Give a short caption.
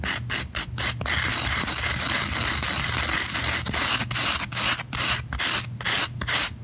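Long fingernails scratching the surface of a dry green floral foam block.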